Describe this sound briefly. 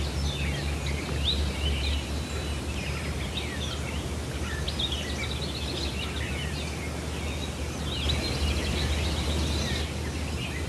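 Small birds chirping and singing in a continuous background chorus of short high notes.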